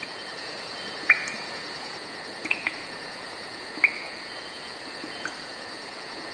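Crickets chirping steadily in a fast, even pulse, with a few short sharp chirps or clicks over it, the loudest about a second in and another near the middle.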